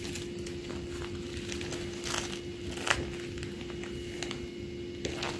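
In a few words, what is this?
vinyl inflatables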